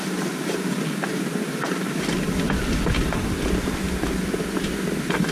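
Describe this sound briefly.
Outdoor ambience: a steady, even noise with low gusts of wind buffeting the microphone.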